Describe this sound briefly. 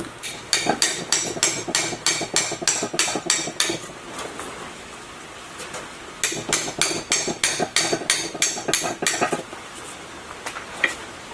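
Hammer blows on rusty steel pump parts during dismantling.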